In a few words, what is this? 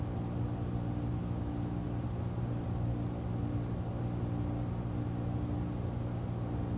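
machine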